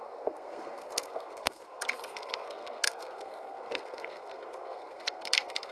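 Irregular sharp clicks and taps of hand tools and stiff electrical wire being worked in a metal breaker panel (a wire stripper on a ground wire, then a screwdriver), over steady low background noise.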